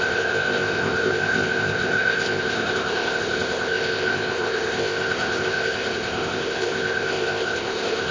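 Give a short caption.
Precision Matthews milling machine running steadily while an end mill cuts a pocket through a cast-iron G0704 saddle, a steady high whine over a lower hum with the noise of the cut.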